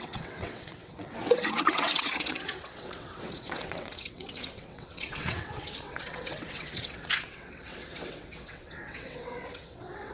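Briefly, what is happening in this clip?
Clean water being poured over a solar panel to rinse off detergent suds, splashing in irregular surges and running off the panel.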